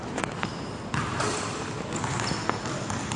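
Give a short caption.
A basketball bouncing on a hardwood gym floor: a few sharp bounces, irregularly spaced.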